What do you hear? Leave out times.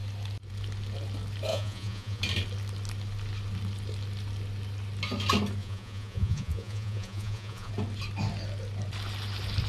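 Chicken and potato curry sizzling in a kadai, with a metal spatula scraping and knocking against the pan now and then over a steady low hum.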